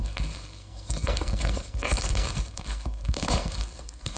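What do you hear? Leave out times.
Bread dough being kneaded by hand on a silicone mat with soft butter worked into it: irregular wet squishing, sticky tearing as the dough is pulled apart, and soft thuds as it is pressed down, continuing without pause.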